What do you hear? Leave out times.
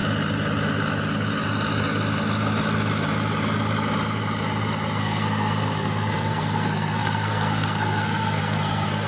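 Farm tractor's diesel engine running steadily at an even pitch, with no sharp revving or cutting out.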